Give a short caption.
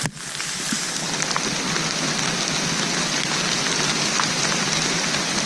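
Steady hiss of heavy rain.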